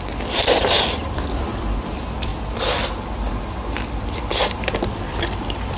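Close-miked eating of grilled chicken: soft bites and chewing, heard as a few short mouth sounds about every two seconds.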